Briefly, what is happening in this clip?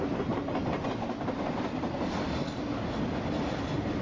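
Double-stack container well cars of a Union Pacific intermodal freight train rolling past on the near track: a steady rumble of wheels on rail with a running clickety-clack.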